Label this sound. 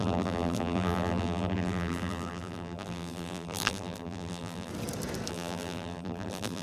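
boat engine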